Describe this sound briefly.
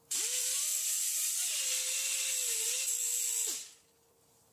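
Hand-held air tool on a shop air hose run free in four hissing bursts.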